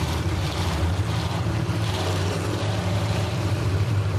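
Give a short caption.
Demolition derby cars' engines running and revving hard, with bangs of car bodies ramming each other.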